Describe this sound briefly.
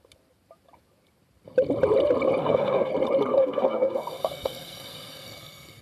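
A scuba diver breathing through a regulator underwater.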